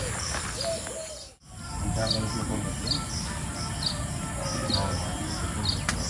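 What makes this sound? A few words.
birds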